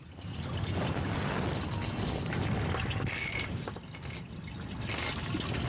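Used engine oil pouring from the drain hole of a Ford 3.5L EcoBoost V6 oil pan, the stream splashing off the stabilizer bar and into a drain pan. The splashing swells and eases, loudest about three seconds in.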